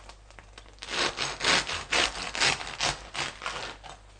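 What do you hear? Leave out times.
Knife sawing through a homemade sourdough loaf on a cutting board.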